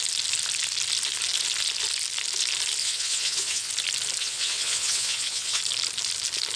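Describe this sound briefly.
Egg kabab cakes deep-frying in hot oil in a wok.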